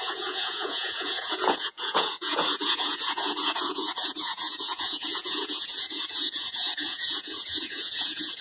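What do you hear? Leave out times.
Aluminium foil scrubbed quickly back and forth, wet, over the rusted chrome trim ring of a car tail lamp, a fast rasping rub that starts faint and grows louder. The foil is reacting with and rubbing off the rust on the chrome.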